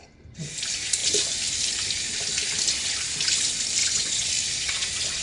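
Bathroom sink tap turned on about half a second in, water running steadily into the basin.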